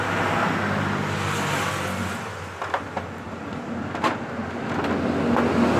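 Motorbike engine running at low revs, fading a little midway and coming back slightly higher in pitch near the end, with a few light clicks.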